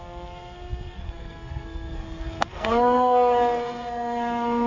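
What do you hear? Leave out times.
Homemade RC model airplane's motor and propeller running in flight, a steady buzzing drone.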